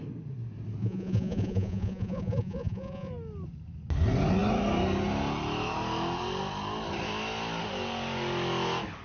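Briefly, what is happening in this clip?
A string of burnouts cut one after another: car engines revving hard and holding high while the rear tyres spin on the pavement. First a green Dodge Challenger towing a small trailer, later a rusty old Ford pickup. Each clip cuts off abruptly.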